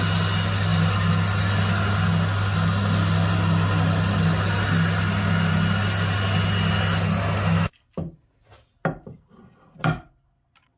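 Homemade plywood band saw running and cutting a plywood sheet: a steady motor hum under the hiss of the blade going through the wood. It cuts off suddenly about seven and a half seconds in, followed by a few sharp knocks as a wooden fence is handled on the saw table.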